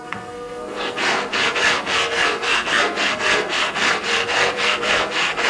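Quick, even back-and-forth strokes of a hand tool rubbing on wood, about four to five strokes a second, starting about a second in.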